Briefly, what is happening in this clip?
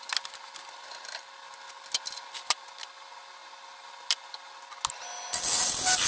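Wood lathe running with a steady faint motor whine and scattered small ticks.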